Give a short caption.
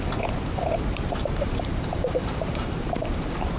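A dog gnawing and chewing a raw meaty bone: irregular crunches and sharp clicks of teeth on bone.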